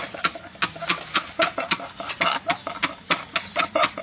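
A quick, even run of sharp clicks or claps, about four a second.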